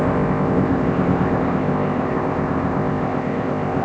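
Steady low engine rumble with no distinct events, faintly tonal in the middle.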